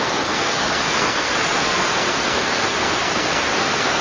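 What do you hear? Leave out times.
Loud, steady rush of the Lower Falls of the Yellowstone River, a large waterfall, heard up close.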